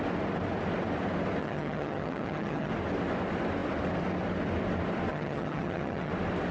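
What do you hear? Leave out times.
Heavy rain falling steadily, heard from inside a bus shelter.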